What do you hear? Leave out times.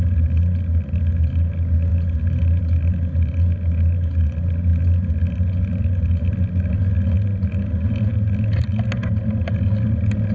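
Loud, steady low rumble of wind and road vibration picked up by a handlebar-mounted camera on a moving bicycle.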